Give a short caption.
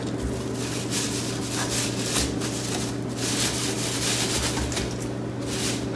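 A fillet knife slicing and scraping along a pigfish as it is filleted, in faint, irregular strokes, over a steady low hum.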